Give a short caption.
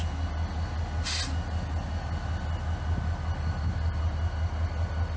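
Florida East Coast Railroad diesel locomotive engine running with a steady low, pulsing rumble.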